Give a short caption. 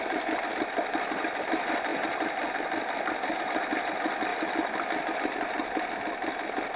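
Honda 8 hp four-stroke outboard idling steadily, with its lower unit running in a bucket of water. It holds a fast, even idle after its carburetor's idle jet was cleaned and the idle screw was turned clockwise.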